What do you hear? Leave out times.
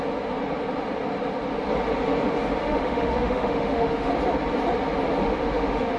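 Steady machinery drone from the surrounding factories.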